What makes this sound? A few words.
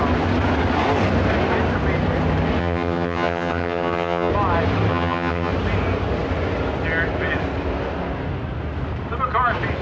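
race car engines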